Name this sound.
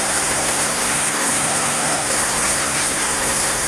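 rain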